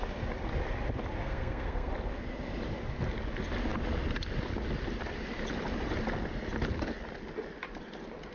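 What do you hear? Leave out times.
Wind buffeting the GoPro's microphone while a mountain bike rolls along a dirt trail, with a steady low rumble and scattered clicks and rattles.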